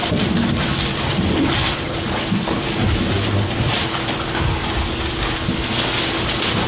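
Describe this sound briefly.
Scattered soft rustles and small clicks of paper as Bible pages are turned throughout the room, over a faint steady hum.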